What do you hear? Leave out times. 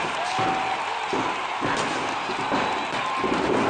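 Thuds and slaps of a scuffling boxing bout in a ring, with boxing-glove hits and a body dropping onto the ring floor, mixed with grunts and short shouts.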